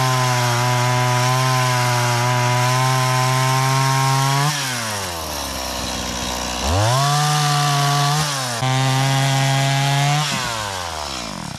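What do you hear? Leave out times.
Gas chainsaw revving into cuts in wood.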